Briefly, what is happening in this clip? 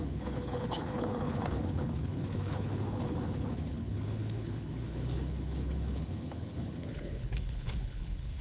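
Car being driven, its engine humming under a low road rumble, the engine pitch stepping up and down as the car speeds up and slows.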